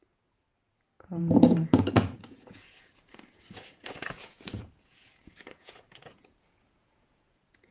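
Folded paper instruction leaflet being unfolded and handled: irregular rustling and crinkling for about five seconds, loudest about one and a half seconds in, then a faint tick near the end.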